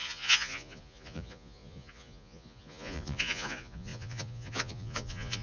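Car keys and key ring jangling and clicking in the ignition as the key is turned, in two short bursts. A steady low hum starts about three and a half seconds in.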